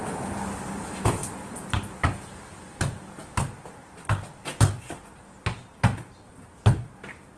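A football being kicked and bouncing off a concrete block wall and the ground: a dozen or so sharp thuds at irregular spacing, often about half a second apart.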